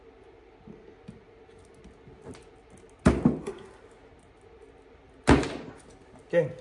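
Pliers working a nickel strip tab off the 18650 cells of a lithium-ion battery pack: sharp metal-and-plastic clicks and snaps as the tab is gripped and pried up. Two come about three seconds in, another about two seconds later, and a quick cluster near the end.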